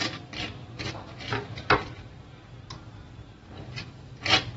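Table knife scraping and tapping on crisp grilled toast and the ceramic plate while chutney is spread: faint, irregular clicks and scrapes, a few louder ones near the end.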